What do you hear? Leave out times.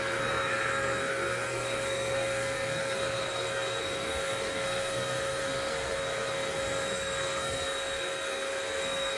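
HVLP turbine paint sprayer running steadily while spraying Plasti Dip: a constant whine over a rush of air.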